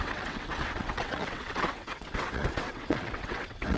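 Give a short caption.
E-mountain bike riding fast down rocky dirt singletrack: tyres crunching over dirt and rock, with frequent knocks and rattles from the bike over the bumps, and wind rumbling on the microphone.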